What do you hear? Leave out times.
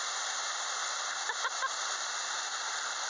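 Waterfall and river rapids rushing steadily at close range.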